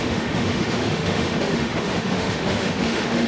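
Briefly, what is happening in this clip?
Indian Railways passenger coaches running past at speed: a steady, loud noise of steel wheels on rail, with rapid clicks as the wheels pass over rail joints.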